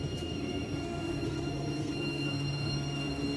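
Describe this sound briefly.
Tram with a steady electric hum and whine over a low rumble.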